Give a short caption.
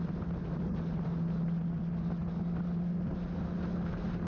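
Motor vehicle engine running at road speed, with wind rushing over the microphone.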